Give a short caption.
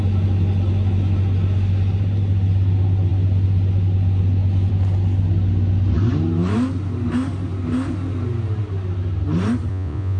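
A rollback tow truck's engine runs with a steady deep hum while the hydraulic bed tilts down.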